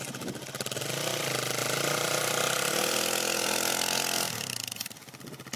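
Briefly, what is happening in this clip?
Suzuki LTZ 400 quad's single-cylinder four-stroke engine revving up and down again and again while its rear wheels spin in snow and mud. The throttle drops off briefly a few times.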